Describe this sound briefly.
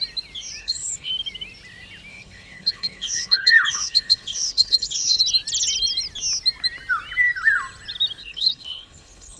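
Small songbirds singing.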